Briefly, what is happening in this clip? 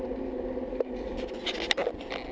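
Bicycle rolling along asphalt, heard from a camera mounted on the bike.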